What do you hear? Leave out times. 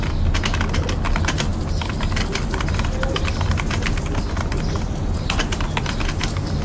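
Computer keyboard typing: a steady, irregular patter of keystrokes over a low background hum.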